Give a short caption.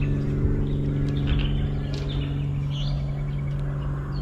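Wild birds calling and chirping in eucalypt bushland, with repeated runs of quick falling chirps.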